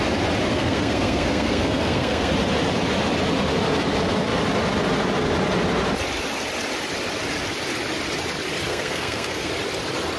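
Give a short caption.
Steady rush of water from the stream and falls in a rocky mountain gorge.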